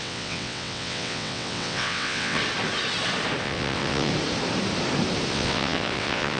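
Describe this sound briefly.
Torrential storm rain with strong wind, a dense steady rush with deep rumbling underneath. The sound shifts abruptly a few times.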